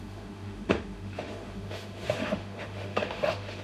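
Hands handling a camera's cardboard box and paper inserts: a sharp click about a second in, then light taps and rustles, over a steady low hum.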